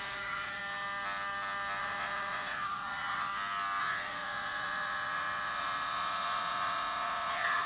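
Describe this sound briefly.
Miniature electric leaf blower running continuously.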